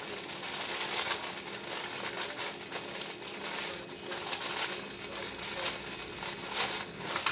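Clear plastic oven bag crinkling and rustling as it is gathered and twisted shut with a twist tie. It grows louder near the end.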